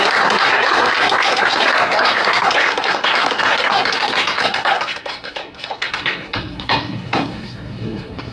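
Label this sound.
audience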